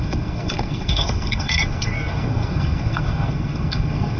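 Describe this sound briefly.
Close-up eating sounds: biting and chewing pickled seafood.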